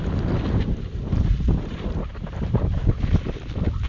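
Wind buffeting the microphone of a pole-mounted action camera during a fast descent on snow, an uneven low rumble, mixed with short scraping sounds of sliding over the snow.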